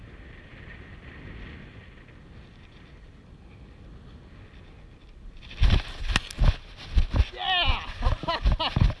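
Air rushing over the microphone during a low parachute glide. About five and a half seconds in it gives way to a series of heavy thumps and scuffs as the jumper lands on gravel and runs out the landing, breathing hard and crying out without words.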